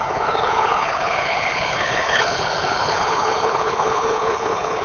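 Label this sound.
bandsaw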